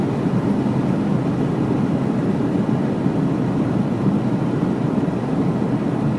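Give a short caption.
Steady road and wind noise of a car driving, heard from inside the cabin.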